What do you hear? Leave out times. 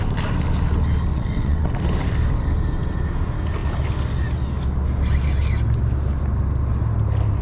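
Steady low rumble of wind buffeting the microphone on an open boat over choppy water, with scattered small clicks.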